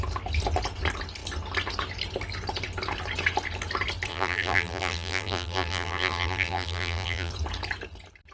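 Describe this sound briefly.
Small tabletop water feature running: a thin stream of water trickling and splashing into its little pool, with a low hum underneath.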